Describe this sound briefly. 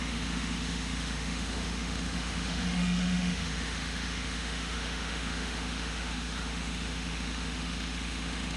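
Engine-driven pressure washer running steadily while its jet sprays water onto a car's wheel and body, a constant motor hum under the hiss of the spray.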